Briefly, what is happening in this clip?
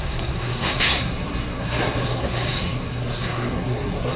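Noodles and rice cakes being slurped and chewed, with a fork clinking and scraping on a small metal plate.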